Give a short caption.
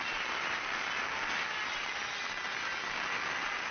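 Heavy rain falling steadily on a wet street, a dense, even hiss with no break.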